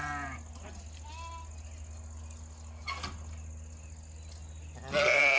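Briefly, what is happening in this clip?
Sheep in a flock bleating.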